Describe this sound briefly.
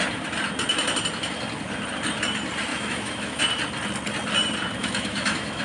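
Sany SY225C crawler excavator working in a rock quarry: its diesel engine and hydraulics run under load with a steady, fast rattle as it digs and loads blasted rock.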